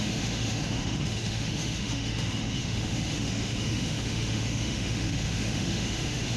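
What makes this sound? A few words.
machine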